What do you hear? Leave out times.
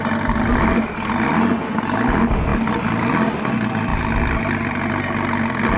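Car engine running at a steady idle.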